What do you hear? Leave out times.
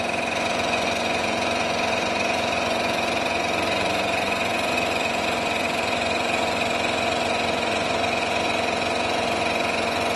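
A milling machine running.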